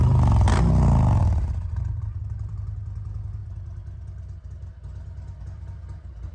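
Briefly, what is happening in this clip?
Harley-Davidson Road Glide Special's 131-cubic-inch V-twin running through Rinehart mufflers: about five sharp throttle blips that each rise and fall back.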